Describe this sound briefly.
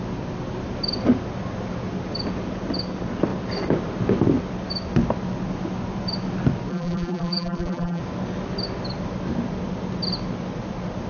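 A cricket chirping on and on.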